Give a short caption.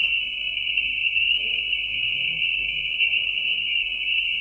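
A steady, loud, high-pitched hissing whine that holds constant throughout, with faint murmuring voices underneath.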